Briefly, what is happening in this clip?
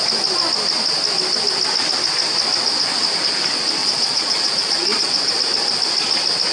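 An insect chirring steadily, a high, rapid, evenly pulsed trill.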